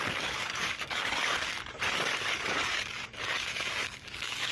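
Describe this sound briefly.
Aluminium foil crinkling as it is folded by hand around a stack of tortillas.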